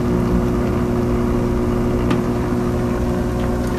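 Aquarium equipment humming steadily, with a faint click a little past halfway.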